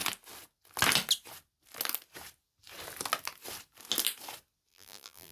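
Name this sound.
slime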